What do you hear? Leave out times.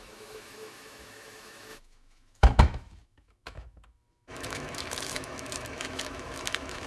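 Hands handling things while making tea.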